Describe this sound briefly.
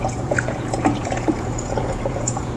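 Deionized water poured slowly from a plastic jug through a funnel into a flame-polishing machine's electrolyte tank: a faint trickle of filling liquid, topping the potassium hydroxide electrolyte up toward the full line. A steady low hum runs underneath.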